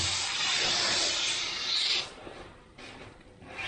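Dual-action airbrush spraying a line of paint: a steady hiss of air that swells and eases as the trigger is worked, then cuts off about two seconds in when the air is released.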